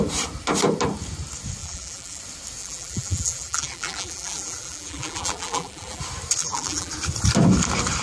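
Paper stencil backing rustling and crinkling as it is peeled back by hand from a truck door, with a few short rustles at the start and a louder crinkle near the end.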